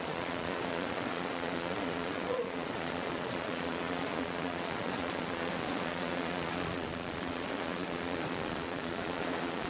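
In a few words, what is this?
river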